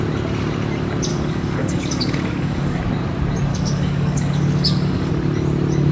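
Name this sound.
motor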